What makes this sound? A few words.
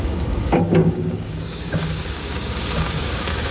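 smoker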